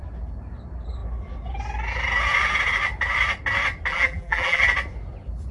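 A rooster crowing: one long crow that rises at the start and breaks into several short parts, about one and a half seconds in, over a low steady rumble.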